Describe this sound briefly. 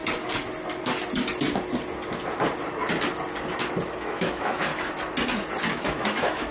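Labrador retrievers whimpering and whining, eager for their food, with many light clicks of claws on a hardwood floor.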